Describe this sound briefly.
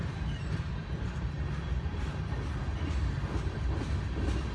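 Cars of a very slow-moving mixed freight train rolling past close by: a steady low rumble with a run of clicks from the wheels crossing rail joints.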